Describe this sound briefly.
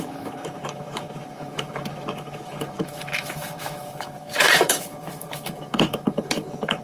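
Irregular small clicks and knocks of a lawnmower recoil starter's plastic pulley and housing being handled while the pull cord is threaded through.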